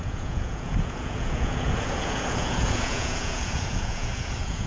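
Wind rumbling on the camera microphone of a moving bicycle on a rain-wet road, with a steady wet hiss. A louder hiss swells about two and a half seconds in as a car passes on the wet asphalt.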